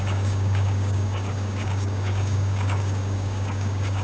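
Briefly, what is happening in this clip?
Pen writing on paper: faint, short scratching strokes as digits are written one after another, over a steady low hum.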